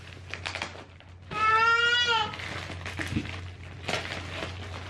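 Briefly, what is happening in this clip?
A clear plastic bag holding swim gear crinkling and rustling as it is handled, in a string of short crackles.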